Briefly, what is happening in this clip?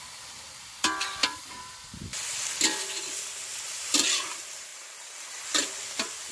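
Shredded cabbage sizzling in hot oil in a large iron kadai.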